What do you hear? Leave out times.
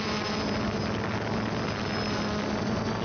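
Small drone's propellers buzzing steadily in flight, their pitch wavering up and down now and then as it manoeuvres.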